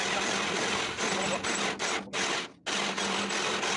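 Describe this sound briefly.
Electric drill boring through a steel truck chassis rail, its motor running with a steady hum under a pulsing cutting noise.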